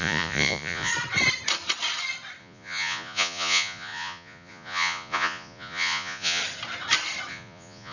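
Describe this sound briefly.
Chickens clucking, with a rooster's crow among them, over scattered sharp knocks.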